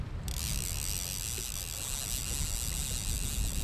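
Fishing reel being cranked, a steady high whirring ratchet that starts suddenly about half a second in, as a trolling line is reeled in. Under it, wind rumble on the microphone.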